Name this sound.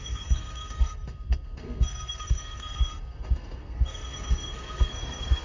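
telephone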